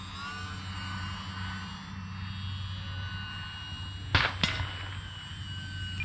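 Small electric RC plane's motor and propeller whining steadily high in the air, holding a steady pitch over a low hum. Two sharp clicks come about four and a half seconds in.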